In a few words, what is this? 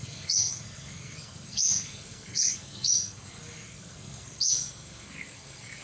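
bird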